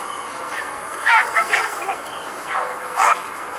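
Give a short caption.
A dog yelping a few times early on.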